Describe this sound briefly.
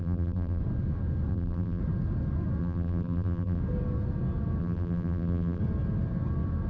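Airbus A320-200 cabin noise during takeoff and initial climb: a loud, steady deep rumble of the jet engines and airflow.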